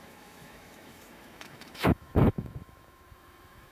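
Two loud handling knocks in quick succession about two seconds in, after quiet room tone: the camera or the action figures being moved on the table.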